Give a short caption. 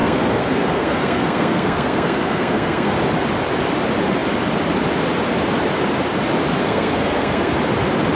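Atlantic surf breaking on a beach.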